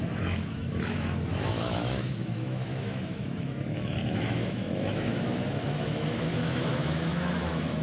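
450-class four-stroke racing quad engines running hard, their pitch rising and falling as the riders throttle up and back off through the turns.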